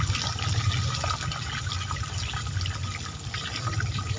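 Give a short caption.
Water from a garden hose spraying and splashing steadily onto a bonsai's root ball, washing soil out from among the roots.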